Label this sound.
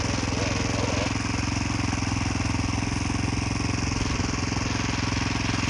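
dirt bike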